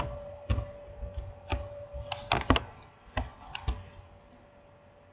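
Irregular clicks of a computer keyboard and mouse, about a dozen in the first four seconds, over a faint steady hum.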